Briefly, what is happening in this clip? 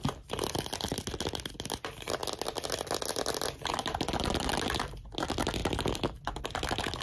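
Fingernails tapping and scratching fast and irregularly on small cosmetic containers.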